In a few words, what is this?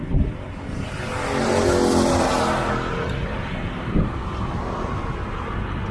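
car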